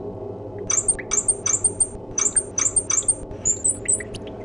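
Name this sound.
squeaks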